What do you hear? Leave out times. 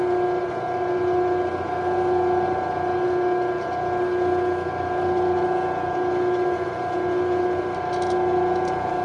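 Benchtop metal lathe running at steady speed, its motor and gear drive giving a steady whine that pulses slowly and evenly.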